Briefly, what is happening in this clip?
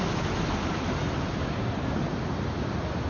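Jhelum River rapids rushing over boulders.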